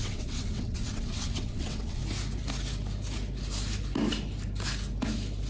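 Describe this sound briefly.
Hands rounding pizza dough into balls on a wooden board: faint rubbing of dough against the wood.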